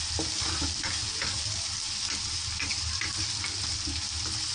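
Sliced onions sizzling steadily in hot oil in a kadhai as they are half-fried, stirred with a wooden spoon that knocks against the pan about seven times.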